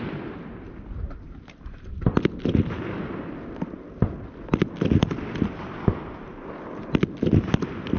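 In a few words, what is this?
gunshot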